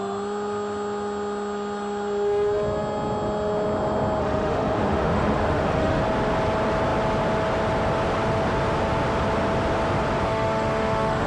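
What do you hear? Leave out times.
Emax 2207 1900kv brushless motor spinning a 7x6 folding prop, its whine stepping up in pitch.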